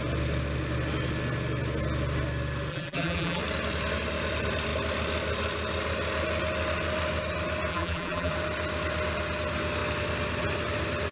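The Schlüter Profi Trac 3500 TVL's 320 hp turbocharged, intercooled MAN diesel engine running steadily while the tractor works a disc harrow, heard from on the tractor. The sound drops out briefly about two and a half seconds in and again near the end, and the engine note is slightly different after each break.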